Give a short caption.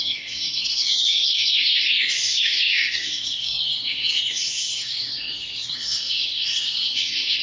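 A chorus of small songbirds chirping and twittering together, many quick high notes overlapping without pause.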